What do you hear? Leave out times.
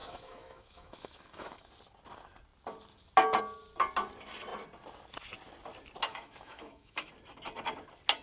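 Steel scaffolding cross braces being hooked onto the frame pins: an irregular string of sharp metal clanks, clicks and rattles.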